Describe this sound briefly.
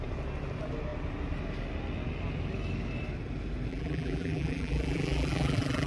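Busy street traffic: motorcycles and other vehicles running.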